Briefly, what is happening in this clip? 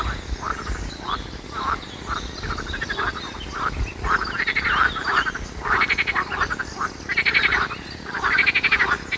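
A chorus of frogs croaking from the ponds: many short, rattling calls overlapping throughout, with a low wind rumble underneath.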